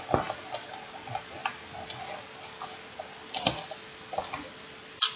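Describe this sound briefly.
Crisp potato chips crunching while being chewed: scattered, irregular crackly snaps.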